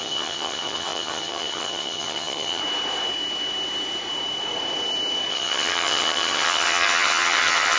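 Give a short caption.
Pet force dryer (a high-velocity blower with a hose) running steadily: a rush of air with a steady high whine from its motor.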